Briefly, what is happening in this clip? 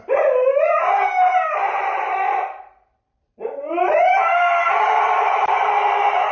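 Husky howling.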